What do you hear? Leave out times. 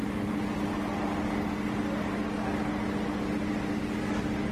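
Automatic rollover car wash machine running.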